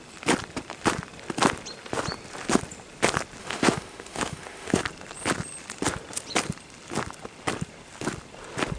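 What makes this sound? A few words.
footsteps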